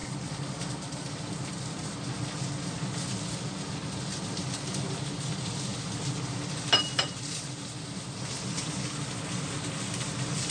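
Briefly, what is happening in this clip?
Chopped bell peppers sizzling as they are stir-fried in a wok, with the spatula scraping through them and now and then clicking sharply against the pan, over a steady low hum.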